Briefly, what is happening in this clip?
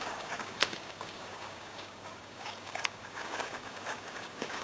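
Rustling and crackling in dry grass and undergrowth, with scattered sharp clicks and taps.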